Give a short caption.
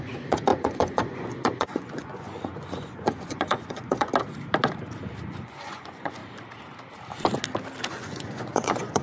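Old mortar pointing being chipped out of the brick joints above lead step flashing with a metal hand tool.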